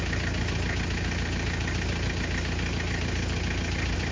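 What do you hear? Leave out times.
Off-road 4x4's engine idling steadily, a low even hum with no revving.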